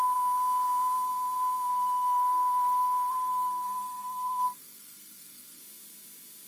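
Colour-bar test tone from the start of a VHS tape: one steady, pure high beep that cuts off suddenly after about four and a half seconds, leaving faint tape hiss.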